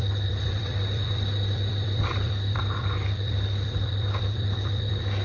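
Hands dredging chicken pieces in dry flour breading on a plate, with faint soft scuffing rustles, under a steady low hum and a continuous high-pitched whine. One light knock just before the end.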